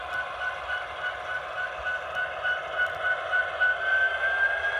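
Sound decoder of a Walthers HO-scale SD70ACe model diesel locomotive playing its prime-mover sound through the model's small speaker: a thin, rhythmic engine throb at about three beats a second. Near the end the pitch rises as the engine revs up.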